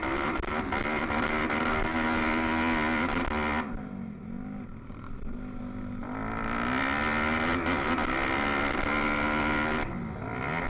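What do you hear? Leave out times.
Pit bike engine at race pace, its note climbing hard under throttle and falling away when the throttle is shut, over and over.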